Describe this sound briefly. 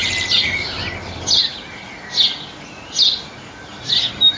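Small garden songbirds chirping and twittering in quick runs of short high notes.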